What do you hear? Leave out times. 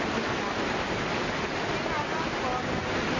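Steady rushing of a splashing water fountain close to the microphone, with a woman's voice speaking faintly underneath it.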